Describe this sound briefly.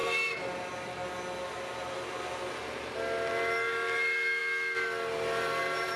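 Semi-truck air horns blowing a chord of several tones.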